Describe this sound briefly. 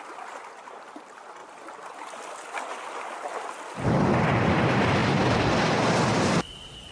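Water running and lapping in uneven stretches.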